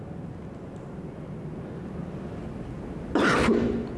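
A man coughs once, a single short, loud cough about three seconds in, after quiet room tone.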